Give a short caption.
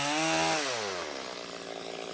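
Gas chainsaw revving up and cutting into a hard old ash stump, its pitch holding steady under load.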